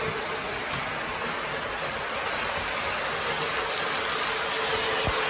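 Lionel Legacy Southern 4501 Mikado O gauge model steam locomotive running toward the listener, with a steady hiss and a steady hum that grow louder toward the end, and one sharp click about five seconds in.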